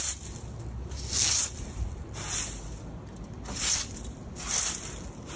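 A broom sweeping standing water across wet pavement, about one swishing stroke a second.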